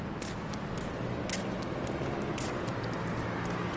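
Steady street noise: a low vehicle or engine hum over a traffic haze, with a few brief sharp ticks.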